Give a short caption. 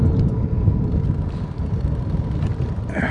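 Steady low wind rumble on a phone's microphone from riding a bicycle, with a faint hum and a few light clicks.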